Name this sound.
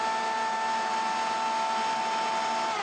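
vacuum pump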